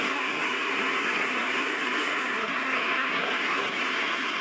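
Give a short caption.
Loud, steady machinery noise of a ship's engine room: an even rushing drone with a thin, steady whine running through it, unchanging in level.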